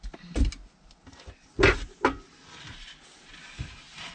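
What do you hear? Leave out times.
Knocks and scrapes of wood as a plywood lid with rope handles is lifted off an under-bed storage compartment, with rustling in between.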